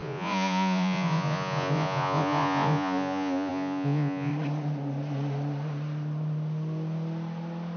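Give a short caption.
Renault Clio race car's engine, its note dipping and jumping a few times as the driver brakes and changes down for a tight bend.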